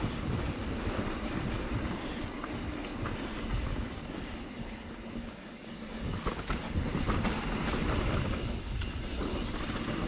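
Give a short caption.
Wind rushing over the GoPro microphone and knobby tyres rolling on a dirt trail as a 2021 Trek Slash 7 mountain bike descends at speed, with the bike rattling over the bumps. The rush is continuous, swelling and dipping with speed and terrain.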